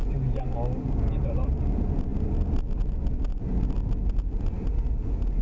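Steady road and engine noise inside a moving taxi's cabin at expressway speed, with faint voices about half a second in.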